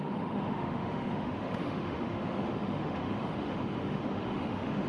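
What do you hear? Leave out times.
Tohoku Shinkansen E5 series train pulling in alongside the platform, a steady rush of rolling and running noise as its nose and cars glide past.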